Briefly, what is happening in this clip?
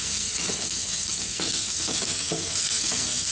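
Carrots, French beans and garlic sizzling in hot coconut oil in a frying pan, with a steady high hiss. A wooden spatula scrapes and taps the pan again and again as the vegetables are stirred.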